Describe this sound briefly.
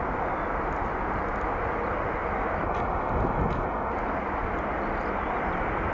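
Jet engines of a Boeing 737-800 rolling out on the runway after landing, a steady roar that grows much louder as the airliner comes closer.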